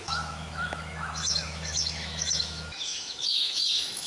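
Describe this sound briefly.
Songbirds singing, with repeated high chirping phrases and a few clear whistled notes.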